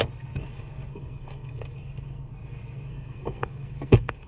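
Steady low hum of a car heard from inside the cabin, with scattered small clicks and taps from handling a card and glove-box contents, and one louder knock about four seconds in.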